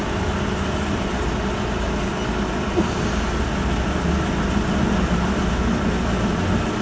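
Steady low hum of a stationary car idling, heard from inside the cabin, with a single faint click about two and a half seconds in.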